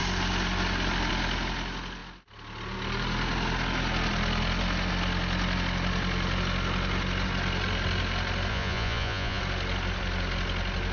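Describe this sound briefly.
JCB 3CX backhoe loader's diesel engine running steadily as the machine works a dirt road with its front bucket.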